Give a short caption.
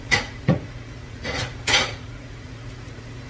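Dishes and cutlery clattering: a plate and utensils being handled and set down, making a series of sharp clinks and knocks.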